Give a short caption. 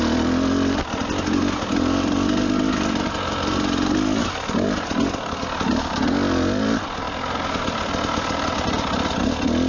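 Motorcycle engine revving up and down as it is ridden, its pitch repeatedly rising and falling, with short dips where the throttle is rolled off, several of them in quick succession late on.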